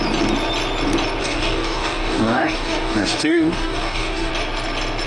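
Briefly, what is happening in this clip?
Atlas metal lathe running with its chuck spinning while a parting tool is fed into brass bar stock to cut off a piece, a steady motor-and-drive hum under the noise of the cut.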